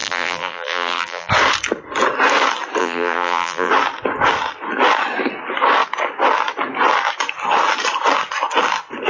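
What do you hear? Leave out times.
Close-miked crunching and chewing of a refrozen ice bar coated in matcha powder.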